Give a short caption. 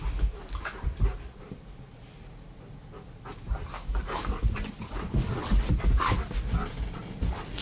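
A dog right at the phone, with irregular clicks, knocks and rubbing as it moves about.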